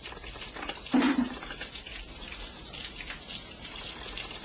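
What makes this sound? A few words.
dripping liquid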